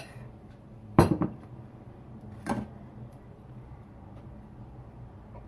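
A glass mixing bowl and metal fork set down on a countertop: one loud sharp clink about a second in, then a lighter knock near three seconds.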